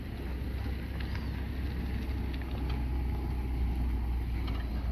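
Steady low rumble of wind buffeting the microphone, with a few faint clinks of a metal fork against a barbecue grill grate.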